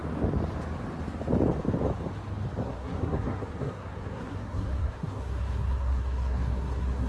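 Self-service car-wash foam lance spraying thick foam onto a car's side and wheel: a spattering hiss with louder splashes about one and a half seconds in, over a steady low hum.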